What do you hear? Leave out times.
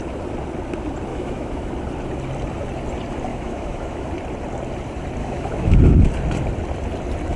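Steady rushing of creek water, with a faint low hum coming and going.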